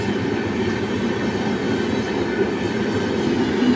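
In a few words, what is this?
passenger train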